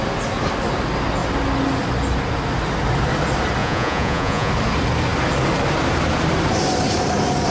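Steady road traffic noise from passing vehicles, with a faint steady whine coming in near the end.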